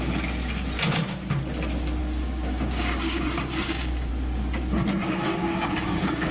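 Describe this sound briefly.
Komatsu PC78US mini excavator's diesel engine running steadily under load as its bucket scrapes and drags through brick and concrete rubble, with a few sharp knocks of debris striking.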